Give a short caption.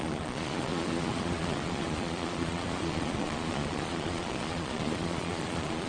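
The River Conwy rushing over rapids between rocks in a gorge.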